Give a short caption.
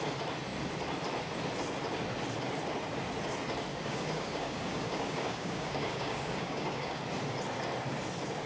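A long container freight train rolling past at speed: a dense, steady rumble of wheels on rail, with repeated sharp clicks as the wagons cross rail joints.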